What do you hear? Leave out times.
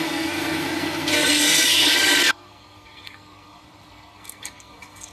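Bandsaw running and cutting through thin aluminium tubing.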